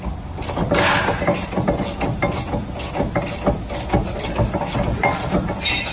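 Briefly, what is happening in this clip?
Metal tools clicking and clinking against a rear brake caliper bracket as a socket ratchet is worked on the bracket bolts.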